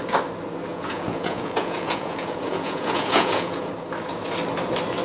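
A plastic Hefty zipper storage bag is pulled from its box and opened out by hand, the thin plastic crinkling and rustling with irregular sharp crackles.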